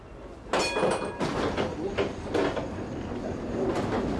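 Old tram pulling away: a sharp metallic clang that rings on briefly about half a second in, then a series of knocks and clacks from the running gear, with a rumble building up near the end.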